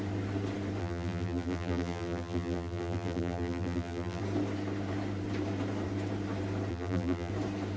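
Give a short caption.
Samsung Eco Bubble front-loading washing machine tumbling laundry during the wash of a cotton 90 °C cycle: a steady low motor hum with a few faint ticks.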